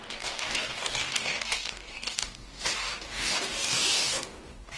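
Baking paper crinkling and rustling as it is handled, with one louder, longer rustle about four seconds in.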